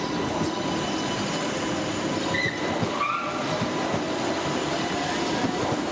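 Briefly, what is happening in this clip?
Stuttgart DT8 light rail vehicle running on street track, its steel wheels squealing thinly on the rails over a steady rumble.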